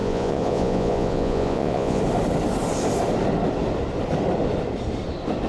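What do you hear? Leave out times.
Tobu 20050 series electric train pulling away from a platform. Its inverter-driven traction motors whine in several tones that climb steadily in pitch as it gathers speed, over the rumble of the wheels and a few sharp clicks.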